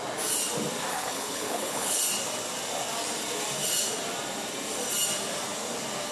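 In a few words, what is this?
scraping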